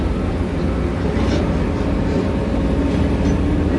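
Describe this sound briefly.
Heavy excavator diesel engine running steadily with an even low hum, with a few faint clicks over it.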